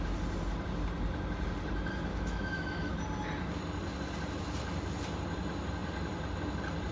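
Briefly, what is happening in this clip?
Diesel railcar standing still with its engine idling, heard from inside the passenger cabin as a steady low hum with a few faint clicks.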